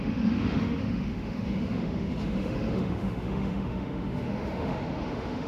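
Domestic cat purring steadily, a close low rumble, with a single sharp click near the end.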